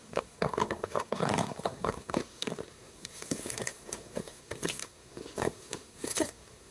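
Small plastic toy figures and props being handled and moved: irregular light clicks, taps and rustles.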